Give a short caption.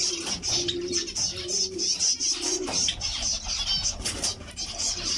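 A flock of zebra finches calling, many short high calls overlapping in a steady chatter.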